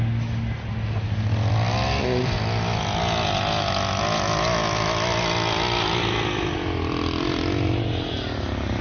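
Gas-powered string trimmer running, its engine note climbing and getting louder about one and a half seconds in, then wavering up and down as it is worked.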